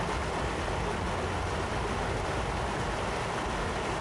Irrigation waterway, The sound of water, Streams waterway, Very hot weather
Zoom H2n MS+ XY
Taitung County, Taiwan